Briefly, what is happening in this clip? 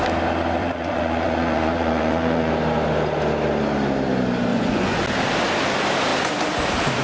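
A minivan approaching on a road and passing close by: its engine hum builds, drops in pitch as it goes past, and the tyre and road noise rises.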